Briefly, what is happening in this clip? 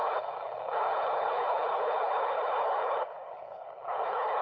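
Loud, steady hiss of radio receiver static from the Icom ID-4100A transceiver's speaker, tuned to the satellite downlink.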